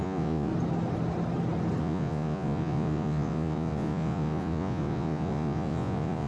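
Wire-drawing factory machinery running steadily: a constant mechanical hum with a low drone under a dense noise.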